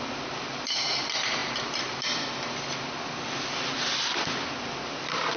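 Sharp metallic clanks and knocks from a clamped square steel-tube frame being handled, in two clusters, with a brief swelling hiss between them.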